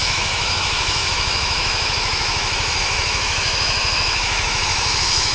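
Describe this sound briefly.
High-pressure spray lance hissing steadily as it atomises pesticide into a fine mist. The hiss wavers a little as the spray is swept across the trees. Underneath runs the low hum of the 5 hp diesel engine driving the HTP sprayer pump.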